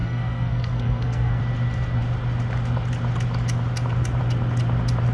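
Mother cat eating wet food from a stainless steel bowl: quick, crisp chewing clicks, sparse at first and coming thick and fast from about halfway in, over a steady low hum.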